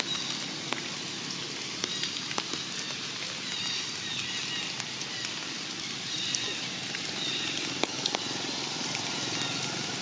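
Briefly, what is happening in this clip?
Steady rain falling on forest leaves, with scattered sharp drips and taps as drops hit leaves and branches.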